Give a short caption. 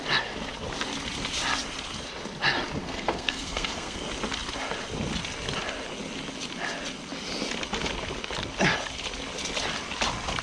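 Trek Fuel EX 9.8 29 mountain bike rolling down a wet dirt trail: steady wind noise on the camera microphone with tyre noise, and the bike rattling and knocking in irregular sharp hits over rough ground.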